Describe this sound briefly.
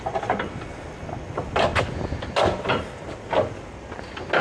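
Torklift Glowstep Revolution folding aluminium RV steps being handled on their mount: a latch clicking and the metal step sections clacking as they are moved.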